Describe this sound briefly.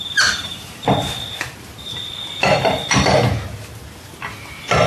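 A wrench clinking and knocking against a car's wheel nuts and wheel as the nuts are worked by hand: irregular metallic clanks and taps.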